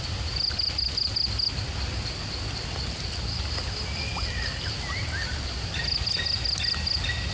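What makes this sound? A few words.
animal call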